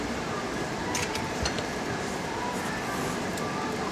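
Steady restaurant room noise, with a few light clinks of tableware about one and a half seconds in.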